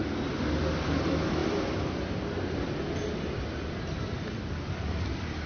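Steady mechanical rumble with a hiss over it, like machinery running in the background, holding level with no clear start or stop.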